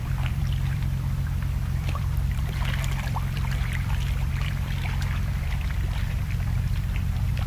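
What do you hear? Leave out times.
Sea waves breaking on a rocky coast.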